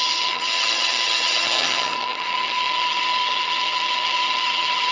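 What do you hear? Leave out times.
Sanyo Campanetta 7-band radio's speaker playing a steady 1 kHz test tone from a signal generator, received on the 10 MHz shortwave band over a loud hiss.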